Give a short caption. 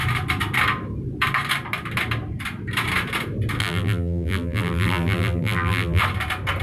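Sheet-metal casing of an air-conditioner outdoor unit clanking and scraping against steel wall brackets as it is set down and shifted into place, many irregular clinks and knocks over a steady low rumble.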